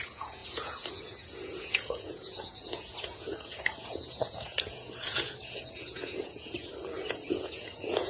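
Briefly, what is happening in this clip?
Steady high-pitched shrilling of an insect chorus, with scattered faint clicks throughout.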